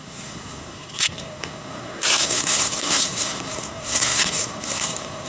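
Handling noise from a phone being moved and set down: a sharp click, then a few seconds of irregular rustling and crackling with a couple of sharp knocks.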